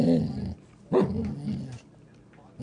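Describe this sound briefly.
Samoyed dog vocalizing.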